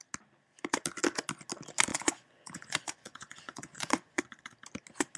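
Computer keyboard being typed on: a quick, irregular run of key clicks that starts about half a second in.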